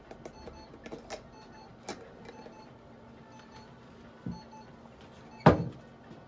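A light-therapy unit beeping in short repeated tones over a steady low hum, with handling clicks and one loud sharp knock a little after five seconds in.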